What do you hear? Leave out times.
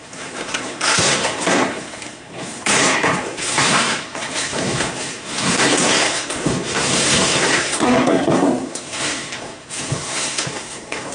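Cardboard packaging being handled: a large box's lid and inner cardboard flaps lifted and folded back, with scraping and rustling and several sharp cardboard knocks.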